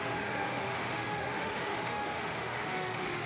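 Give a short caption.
Mahindra 275 DI tractor's three-cylinder diesel engine running steadily while pulling a cultivator through ploughed soil.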